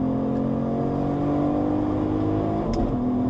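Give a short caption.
Alfa Romeo 156's Busso V6 engine heard from inside the cabin, pulling up through the revs on track. Its pitch climbs.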